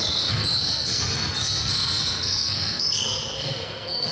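Basketball game play on a gym court: many short, high sneaker squeaks on the floor over the ball bouncing, in a reverberant hall.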